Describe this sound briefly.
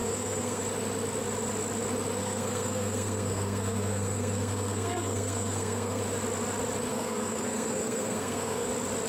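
Honeybee swarm buzzing, a steady low hum of many wings.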